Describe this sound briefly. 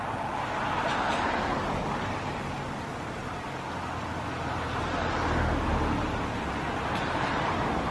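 Road traffic going by: a steady rush of tyres and engines that swells and fades several times as cars pass.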